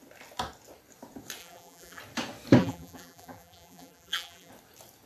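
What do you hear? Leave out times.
Metal forks clinking and scraping against a bowl of food while eating.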